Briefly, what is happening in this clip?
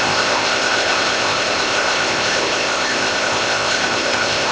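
Benchtop drill press motor running steadily as the bit cuts through aluminium plate.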